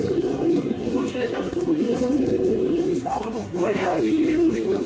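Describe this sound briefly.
Domestic pigeons cooing in low, warbling, overlapping coos that keep going.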